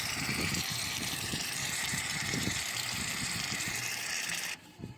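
Aerosol can of shaving cream spraying foam in a steady hiss, which cuts off suddenly shortly before the end.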